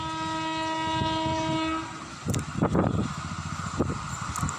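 WAP-4 electric locomotive's horn sounding one long steady blast that stops about two seconds in, followed by the rumble of the approaching train.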